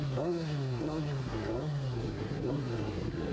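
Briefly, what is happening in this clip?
Honda CBR600F4 sport bike's inline-four engine while riding.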